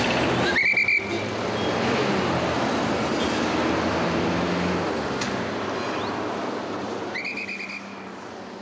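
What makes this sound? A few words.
police whistle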